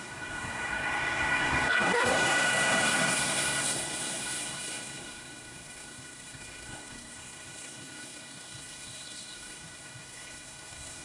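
A motor vehicle driving past close by, with two short toots of its horn about two seconds in as it passes.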